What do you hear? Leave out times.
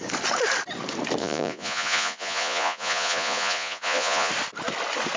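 Wet mud splashing and sloshing as bodies are thrown and thrash in a flooded mud pit.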